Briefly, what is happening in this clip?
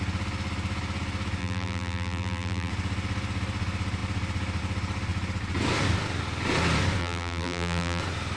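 2018 KTM Duke 390's single-cylinder engine idling steadily.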